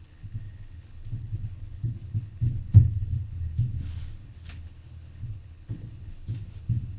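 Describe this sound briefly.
Computer keyboard typing.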